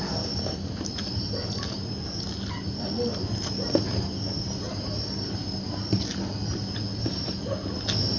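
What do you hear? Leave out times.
Crickets chirping steadily in a high, pulsing trill, with close mouth-and-hand eating sounds: chewing and soft clicks of rice and curry eaten by hand, picked up by a lapel microphone.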